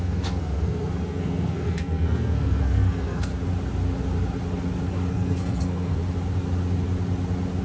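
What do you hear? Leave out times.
Steady low mechanical hum under a faint frying hiss from a pan of eggplant and squash on a gas burner, with a few light clicks and taps as seasoning is shaken in and the vegetables are stirred with a wooden spatula.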